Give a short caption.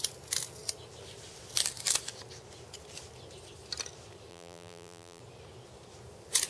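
Split wooden kindling sticks clicking and knocking together as they are picked up and handled.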